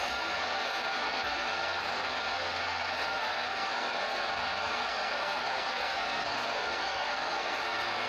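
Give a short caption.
Steady, loud rushing noise that holds an even level throughout, with a faint high tone running through it.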